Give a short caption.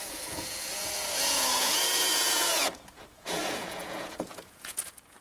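Cordless drill-driver running into a wooden sign on a timber wall.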